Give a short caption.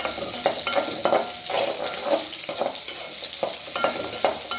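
Whole shallots sizzling as they fry in hot oil with mustard seeds and cumin in a metal kadai, while a slotted metal spatula stirs and scrapes them against the pan with frequent irregular clicks and knocks.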